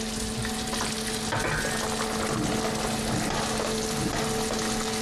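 Veal sizzling in hot oil in a sauté pan, a steady frying hiss, with a few light clicks of a utensil against the pan.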